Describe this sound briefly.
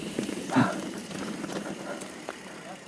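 Mountain bike rolling down a dirt trail, a steady rumble of tyres and rattle that fades as the bike slows.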